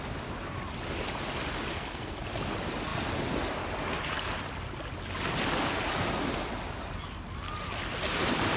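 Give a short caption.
Small lake waves washing in over a rocky cobble shore.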